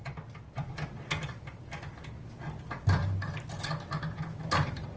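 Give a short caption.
Irregular metal clinks and clatters from a hand brake-pipe flaring tool being undone: the yoke loosened off the flare bar after pressing a bubble flare, and the clamping wing nuts backed off to free the pipe.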